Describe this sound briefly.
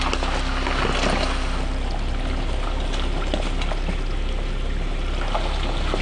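Jeep Wrangler crawling slowly over a wet, rocky trail. The engine runs low and steady under a noisy haze, and scattered sharp clicks come from stones cracking under the tyres.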